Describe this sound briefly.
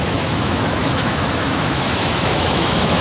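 Steady outdoor rushing noise, heaviest in the low end, with no distinct events.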